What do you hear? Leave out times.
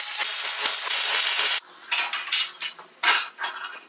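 Steel-on-steel clacks and scraping: a homemade magnetic welding angle, an old speaker magnet between bolted steel plates, snaps onto a steel welding table with three sharp clacks.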